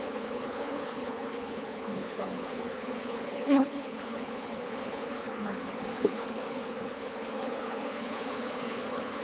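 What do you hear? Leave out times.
Honeybees buzzing in a dense, steady hum, a crowd of bees on an open hive frame.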